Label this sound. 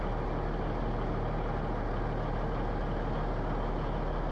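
truck engine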